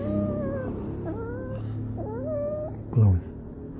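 A domestic cat meowing three times, in long calls that waver and glide in pitch. About three seconds in comes a brief, louder sound with a falling pitch.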